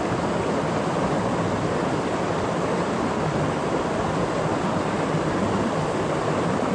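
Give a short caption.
Steady rushing of a river's current flowing over stones in shallow rapids.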